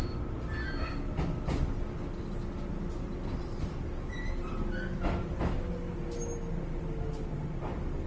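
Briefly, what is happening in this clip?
JR 107 series electric train standing at a station, heard from inside the car: a steady electrical hum from its onboard equipment, with a few faint falling whines and scattered clicks.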